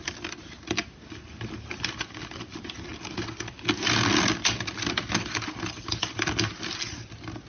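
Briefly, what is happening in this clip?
Plastic strapping band being threaded and pulled through a woven piece by hand.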